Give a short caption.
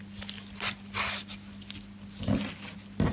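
Wide satin ribbon being pulled through embroidery canvas in a hoop and handled: faint rustles and small clicks.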